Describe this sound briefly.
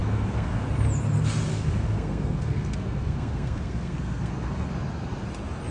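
Low rumble of wind on the microphone and street traffic while cycling along a city street.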